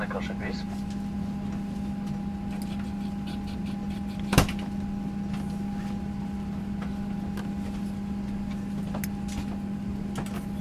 right after boarding a boeing 373. the pilot greets the passengers, gives details about the flight, explains safety instructions. excited conversations of those who fly for the first time and those who foresee the plane crashing. clinking safety belt buckles, gushing jet engines.
a lady coughing - she infected me with a bad clod eventually. interesting to have a recording of moment of being infected.
Poznań, Poland, 23 September 2012, 23:46